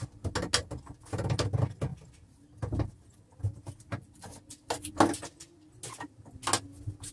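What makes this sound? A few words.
miter saw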